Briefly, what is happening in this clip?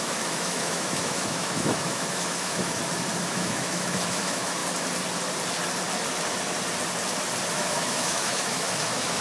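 Heavy rain pours onto a flooded street and pavement with a steady hiss.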